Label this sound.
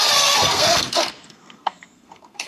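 drill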